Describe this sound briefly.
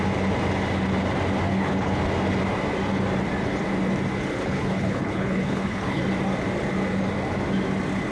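Steady low engine hum over street noise.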